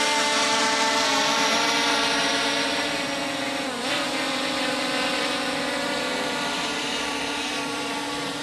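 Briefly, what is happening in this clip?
Multirotor drone's propellers running with a steady, many-toned whine.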